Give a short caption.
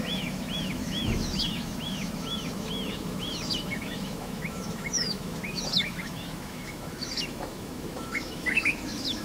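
A dawn chorus of several birds chirping and calling.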